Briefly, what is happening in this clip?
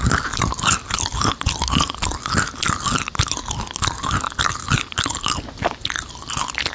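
Close-miked chewing of a soft, chewy Hadir dried date, full of sticky, wet mouth clicks. It comes in two bouts.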